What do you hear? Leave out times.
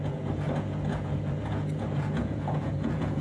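Candy front-loading washing machine tumbling a load of laundry in soapy water: a steady motor hum with water sloshing and small knocks from the turning drum.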